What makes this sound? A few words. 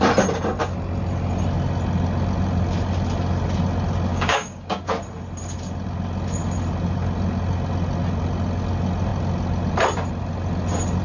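chains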